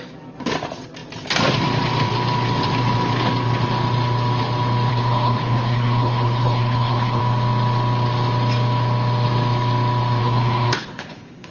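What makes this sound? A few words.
food processor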